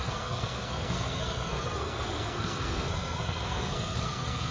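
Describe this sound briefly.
Boring Company "Not a Flamethrower" propane flamethrower firing a continuous jet of flame: a loud, steady rushing hiss of burning propane that starts abruptly and wavers slightly in pitch.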